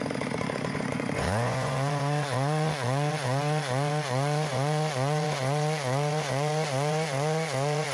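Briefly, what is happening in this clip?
Stihl MS 382 two-stroke chainsaw cutting through a log under load, its engine pitch wavering in a steady rhythm as the chain works through the wood.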